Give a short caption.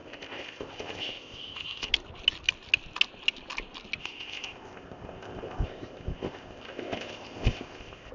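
Water sloshing and splashing with scattered knocks.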